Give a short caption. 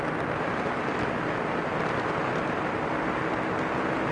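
Kolb ultralight's engine and pusher propeller running steadily in cruise flight, an unchanging drone with a heavy rush of air over the wing-mounted microphone.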